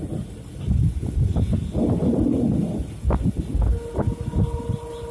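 Indian passenger train running along the track as it enters a station, heard from an open coach door: a continuous low rumble with repeated wheel clicks over the rail joints. A steady tone rings for about two seconds near the end.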